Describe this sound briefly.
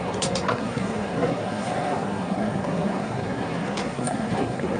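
A boat's engine running steadily at low speed, with wind and water noise, and a few sharp clicks along the way.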